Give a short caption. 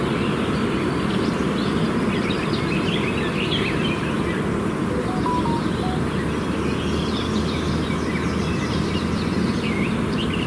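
Steady outdoor lake ambience with scattered short bird chirps, and a faint low hum at times.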